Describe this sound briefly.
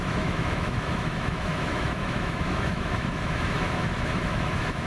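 Patton HF-50 electric heater's fan running steadily: air rushing through its deeply pitched blades over a low motor hum.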